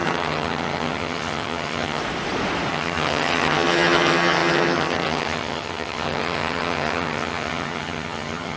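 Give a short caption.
Small waves breaking and washing up onto a beach.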